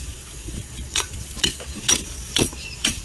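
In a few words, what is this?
chainsaw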